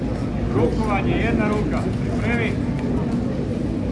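Indistinct chatter from a crowd of onlookers, with a few voices rising briefly, over a steady low rumble.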